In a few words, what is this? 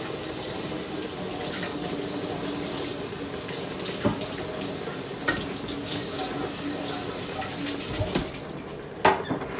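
kitchen tap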